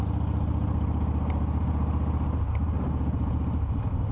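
Cruiser motorcycle engine running steadily under way, a low pulsing engine note with wind and road rush over it.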